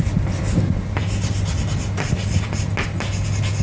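Chalk writing on a chalkboard, faint scratching with a few light taps of the chalk, over a low steady hum.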